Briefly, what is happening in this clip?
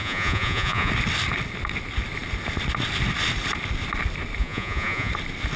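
Giant Trance full-suspension mountain bike rolling over a rough grass-and-dirt trail: a steady rumble of tyres on the ground with frequent sharp rattles and clacks from the bike over the bumps.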